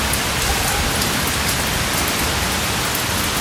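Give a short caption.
Steady hiss of falling rain or sleet, with many small scattered ticks of drops landing.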